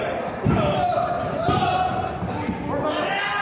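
Three heavy thuds on a wrestling ring's canvas, about a second apart, over voices shouting in a large hall.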